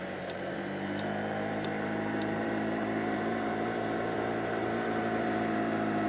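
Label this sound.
scooter engine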